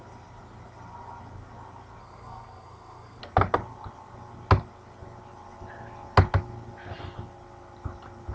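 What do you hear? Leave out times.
Computer mouse buttons clicking, about a dozen sharp clicks at irregular intervals, several in quick pairs, over a faint steady hum.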